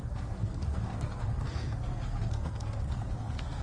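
Computer keyboard typing: an irregular run of light key clicks over a steady low hum.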